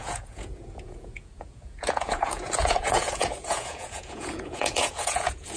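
Paper rustling and crinkling as hands open a paper envelope in a handmade junk journal. The rustling starts about two seconds in, with a sharper crinkle near the end.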